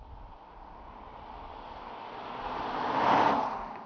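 A car, the Holden Caprice V, driving past at speed: its road noise swells steadily to a loud peak about three seconds in, then fades away.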